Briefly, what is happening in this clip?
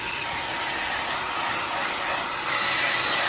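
Handheld hair dryer blowing steadily, a rush of air with a faint motor whine, used to heat a Samsung Galaxy Tab S2's screen so its adhesive softens for removal.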